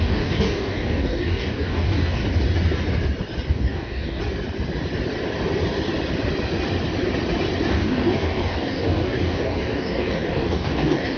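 CSX mixed freight train's cars rolling past close by: a steady rumble of steel wheels on the rails, with occasional sharp clicks.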